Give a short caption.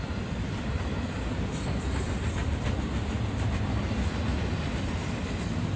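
Union Pacific double-stack intermodal train's container well cars rolling past close by.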